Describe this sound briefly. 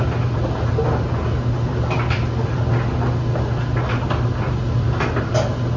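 LG DLE7300WE electric dryer running with its drum tumbling a load of bed linens: a steady low hum with scattered light ticks and taps at irregular moments.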